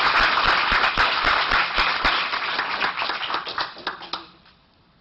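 Audience applauding, the clapping thinning out and stopping about four and a half seconds in.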